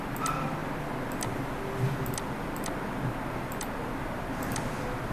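Computer mouse button clicking, single sharp clicks roughly once a second, over a steady low room hum.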